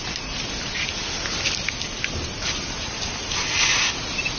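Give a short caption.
Steady high-pitched insect drone from the surrounding bush.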